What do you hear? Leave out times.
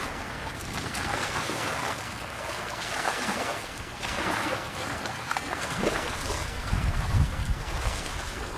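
Harbor waves washing with wind gusting over the microphone.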